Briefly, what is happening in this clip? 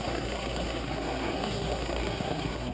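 Rental go-kart's engine running hard on track, heard up close from the kart itself.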